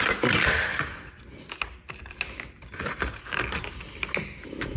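Hard plastic clicks and knocks as battery covers are handled and fitted onto a mower's battery pack. A cluster of loud clicks comes in the first second, then scattered faint ones.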